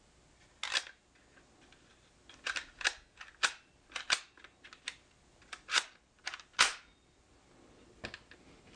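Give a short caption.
Metabo 23-gauge cordless pin nailer firing pins one at a time into an oak block: a long series of sharp snaps at uneven intervals, some much louder than others.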